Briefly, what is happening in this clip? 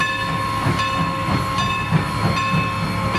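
Norfolk & Western #475, a Baldwin 4-8-0 steam locomotive, and its train rolling past.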